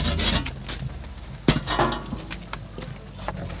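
A slab door being worked loose and pulled from the mouth of a masonry oven: scraping at first, then a sharp knock about halfway, with a few lighter knocks after.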